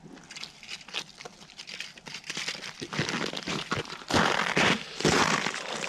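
Boots crunching on crusted snow over lake ice, faint at first and loudest about two-thirds of the way in as the steps come right up to the microphone.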